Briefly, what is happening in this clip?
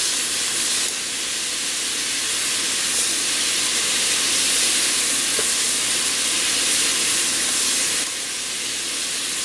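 Pot of homemade chicken stock at a rolling boil, a steady bubbling hiss.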